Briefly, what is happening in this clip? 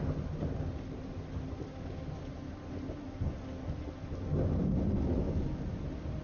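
Thunderstorm: steady heavy rain.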